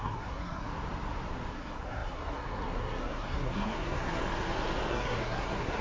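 Street traffic: a steady rumble of cars and other vehicles passing on the road.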